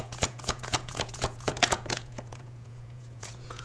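A deck of tarot cards shuffled by hand: a quick run of sharp card snaps and slaps for about two and a half seconds, then a few single taps near the end as a card is drawn and laid down. A steady low hum runs underneath.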